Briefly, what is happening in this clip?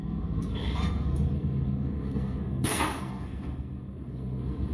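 Freight cars being pulled apart during switching, over the steady low rumble of a diesel locomotive working.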